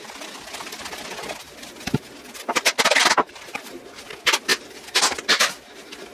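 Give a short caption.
The stiff new leather of a Wilson A2K MB50 baseball glove being squeezed and folded by hand on a foam pad during break-in, giving short bursts of leather creaking and rubbing.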